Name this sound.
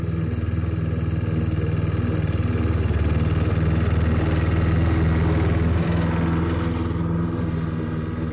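lawn mower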